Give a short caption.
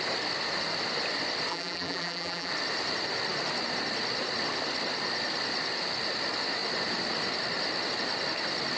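Steady background chorus of insects chirring, a high, even, unbroken drone with a fast regular pulsing in its upper range.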